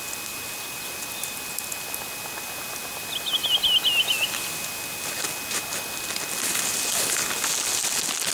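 A plastic bag crinkling and rustling as it is handled, starting faintly about six seconds in and growing louder toward the end. A short high chirping trill comes a few seconds in.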